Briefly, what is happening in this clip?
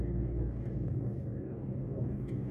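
Lorry engine and drivetrain droning steadily inside the cab while driving.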